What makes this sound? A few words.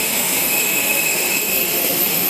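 jet engine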